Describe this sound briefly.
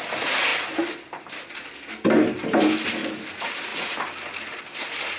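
Clear plastic bag crinkling and rustling as it is pulled off a floorstanding speaker, with a few knocks from handling the speaker and its polystyrene packing.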